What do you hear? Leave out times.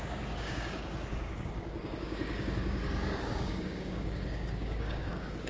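Wind buffeting the bike-mounted camera's microphone while cycling slowly.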